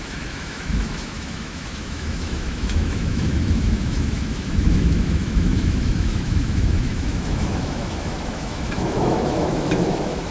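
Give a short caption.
Thunderstorm.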